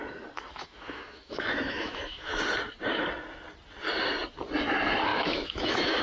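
A man breathing heavily and wheezily, about three long audible breaths, with a few faint clicks of steps on the forest floor between them.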